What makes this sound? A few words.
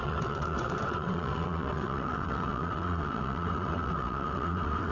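blowtorch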